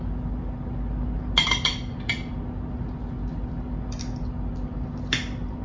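Metal spoon and fork clinking against a glass serving bowl and a plate as chicken is dished out: about five short, sharp clinks, the loudest a close pair about one and a half seconds in.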